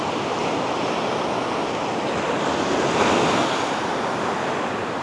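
Ocean surf washing onto a beach: a steady rush of breaking waves that swells a little about halfway through.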